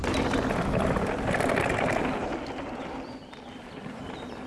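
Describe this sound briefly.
Specialized Enduro mountain bike riding down a dirt trail.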